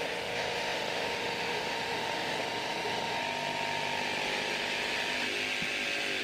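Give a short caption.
Mafell P1CC jigsaw with a Q-Nex blade cutting 25 mm MDF at a 45-degree bevel: the motor runs at a steady pitch under the hiss of the cut.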